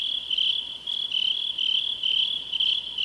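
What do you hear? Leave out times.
Insects chirping.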